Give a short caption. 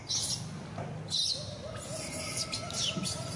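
Baby macaque screaming.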